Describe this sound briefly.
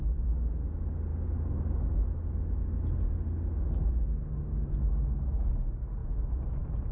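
Steady road and engine noise heard inside a moving car: a low rumble of tyres on asphalt, with faint ticks here and there.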